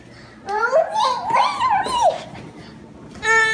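A young child's high-pitched vocalizing: squealing babble that bends up and down in pitch for under two seconds, then a short held note near the end.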